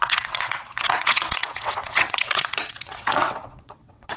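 Clear plastic blister packaging crinkling and crackling as it is handled and pried open, dense crackles for about three and a half seconds, then a short lull near the end.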